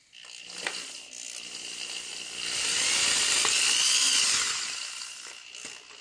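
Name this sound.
drill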